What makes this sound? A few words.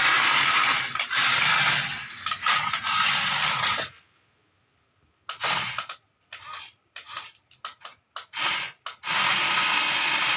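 toy motor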